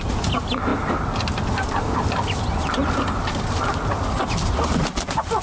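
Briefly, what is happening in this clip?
Several hens clucking together, their short calls repeating throughout, with scattered clicks and taps among them over a low steady rumble.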